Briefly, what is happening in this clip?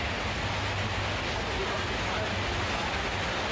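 Steady hiss of rain falling on wet pavement, with a low rumble underneath and faint voices in the background.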